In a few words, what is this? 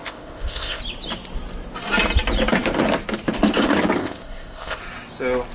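rustling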